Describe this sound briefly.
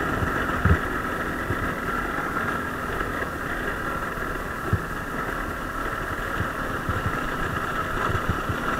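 Enduro dirt-bike engines revving up and falling back in repeated bursts over a steady running drone.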